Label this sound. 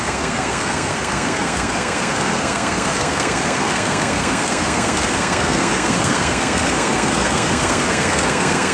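rain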